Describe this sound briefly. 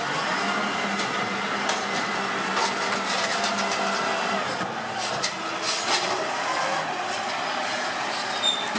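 Automated side-loader garbage truck working a collection: the diesel engine runs steadily under a wavering hydraulic whine as the arm lifts and dumps carts, with scattered clanks and bangs of carts against the hopper.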